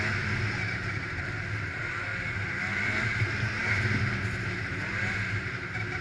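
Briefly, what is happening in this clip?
Snowmobile engine running under way, its revs rising and falling with the throttle several times, over the rush of the track and wind.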